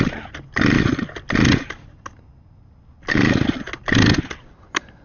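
Stihl MS201T two-stroke chainsaw cranked by its recoil starter for a compression test, without firing. There are five short pulls: three in quick succession, a pause, then two more.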